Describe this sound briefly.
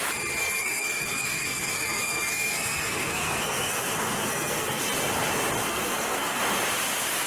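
F-35B's Pratt & Whitney F135 jet engine running at high power, a steady high whine over loud jet rush.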